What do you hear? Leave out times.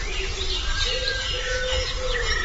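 Birds chirping and calling over a steady low rumble and hiss, starting after a moment of silence; a series of short arched lower calls repeats throughout.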